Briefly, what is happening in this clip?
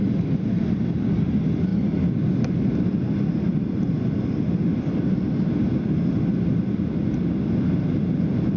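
Steady, unbroken cabin noise inside a Boeing 737-700 airliner: engine and airflow sound heard from a window seat over the wing during the approach, with flaps extended.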